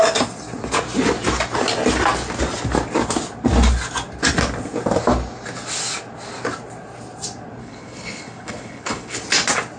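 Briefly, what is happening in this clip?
A cardboard keyboard box being opened by hand: flaps and inner tray scraping and sliding, with a few knocks and thumps.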